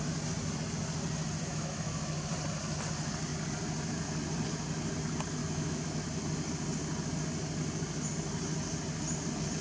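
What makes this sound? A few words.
traffic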